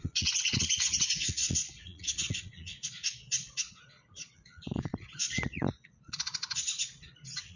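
Budgerigars chirping: repeated bursts of raspy, rapidly pulsed high-pitched chatter, with a few low knocks about five seconds in.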